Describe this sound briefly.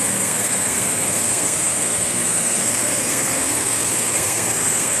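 Steady rush of a paint spray booth's ventilation, with the high hiss of a gravity-feed compressed-air spray gun cutting in and out as the trigger is pulled. The hiss comes in short spells early on.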